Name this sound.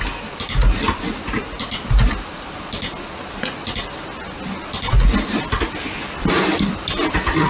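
mouse click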